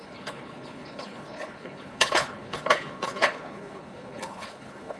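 Sharp metal clinks and clicks of a socket wrench working a 14 mm nut on a Honda GX100 engine's crankcase, with a quick cluster of about half a dozen loud ones a little past the middle.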